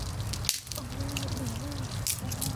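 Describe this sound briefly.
Fish grilling over an open wood fire.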